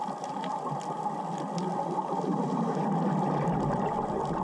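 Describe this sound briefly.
Scuba diver breathing through a regulator underwater.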